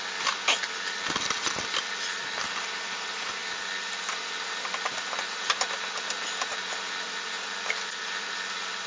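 Bar clamps being tightened on a laminated glue-up, in sped-up audio: quick, irregular clicks and knocks of clamp handles, jaws and metal bars over a steady hum.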